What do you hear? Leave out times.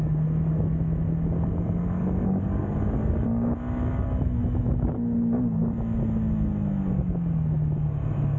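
Yamaha MT motorcycle engine and exhaust running under way, its pitch rising and falling slowly several times as the throttle is opened and eased off, over a steady rush of wind noise.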